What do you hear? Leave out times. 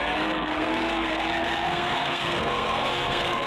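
Chevrolet muscle car's engine held at high revs while it spins its rear tyres doing donuts, a loud, sustained mix of engine note and tyre squeal with the pitch wavering slightly.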